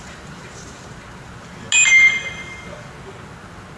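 A single bright ding about two seconds in, ringing out briefly over faint room tone.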